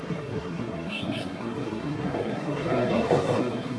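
Steady rumble of a moving express train heard from inside a coach, with wind on the microphone. Two short high chirps sound about a second in.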